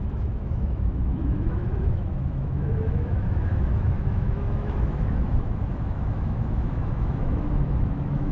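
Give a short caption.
Steady low rumbling outdoor noise, with faint voices in the background.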